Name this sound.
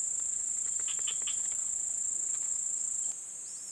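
insects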